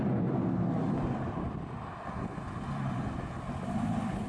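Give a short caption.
GM Performance Parts LS3 376/525 crate V8 with stainless shorty headers and side-exit exhaust idling.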